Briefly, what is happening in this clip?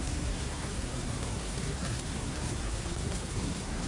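Steady rain falling: a dense, even hiss with many sharp drop ticks and a low rumble underneath.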